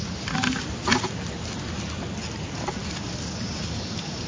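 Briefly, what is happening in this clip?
Dry leaves crackling and rustling under a macaque's feet as it walks.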